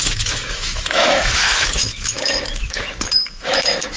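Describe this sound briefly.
A rock climber breathing hard in a run of heavy puffs while laybacking up a strenuous crack, with metal climbing gear clinking now and then.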